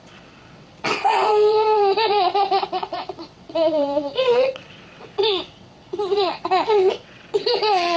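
A toddler laughing in high-pitched bursts, starting about half a second in; the first burst is the longest and loudest, followed by four shorter ones.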